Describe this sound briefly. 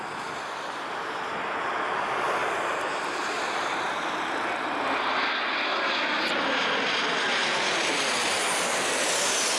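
A Boeing 737 airliner's CFM56 turbofan jet engines pass low overhead on final approach.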